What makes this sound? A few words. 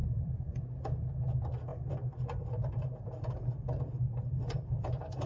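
hand tools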